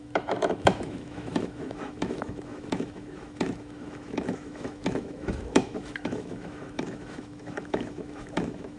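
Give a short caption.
Scattered light metallic clicks and taps as a small socket is turned by hand on the mounting screws and bolts of a carbon-fibre side skirt, over a steady low hum.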